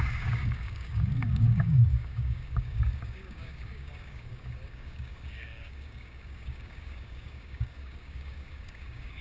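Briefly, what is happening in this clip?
River water sloshing and lapping against a camera held at the water's surface, heard as a muffled low rumble with irregular bumps.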